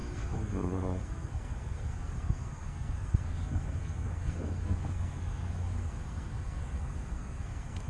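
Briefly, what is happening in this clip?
Steady low rumble of wind on the microphone.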